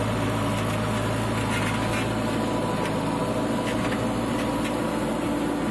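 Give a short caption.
JCB 3DX backhoe loader's diesel engine running steadily under load while the backhoe digs.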